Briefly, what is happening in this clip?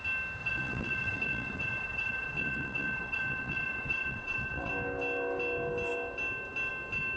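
Amtrak P42DC diesel locomotive sounding its horn in several blasts, one of them short, as it approaches.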